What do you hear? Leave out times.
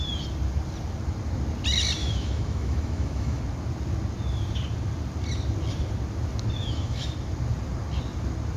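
Nanday (black-hooded) parakeets calling.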